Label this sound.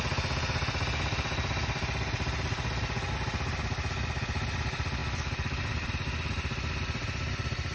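lawn tractor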